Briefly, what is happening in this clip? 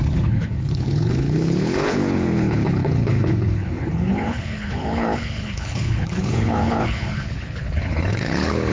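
Several cars driving past one after another, their engine notes rising and falling repeatedly as each one accelerates and goes by, with sharp drops in pitch as cars pass.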